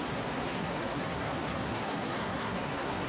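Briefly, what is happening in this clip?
Water pouring over a low concrete weir into churning white water below: a steady, even rush.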